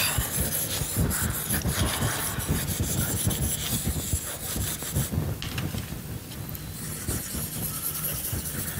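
Pen writing on sheets of paper, with soft paper rustling and many small low handling thumps.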